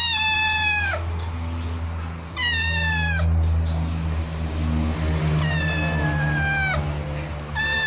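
Kitten meowing four times, high-pitched calls that each drop in pitch at the end, over a steady low hum.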